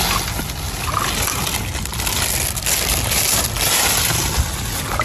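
Thin plastic bag crinkling as it is handled and held open, in a few short rustles about three to four seconds in.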